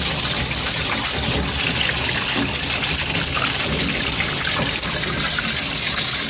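Water pouring and splashing steadily out of the open top radiator hose as a garden hose pushes water backwards through an engine's cooling system, the thermostat removed. The flow is strong, a sign that the radiator is not restricted.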